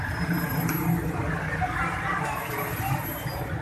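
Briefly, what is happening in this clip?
Steady low rumble of street traffic and engines, mixed with the crackling sizzle of batter dropping through a slotted ladle into hot frying oil in a large karahi.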